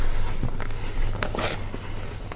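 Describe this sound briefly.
Hands crunching and crumbling clumps of packed baking soda.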